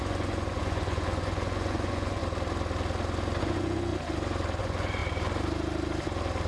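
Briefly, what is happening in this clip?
BMW R1150RT's boxer twin idling steadily, with its two throttle bodies far out of balance.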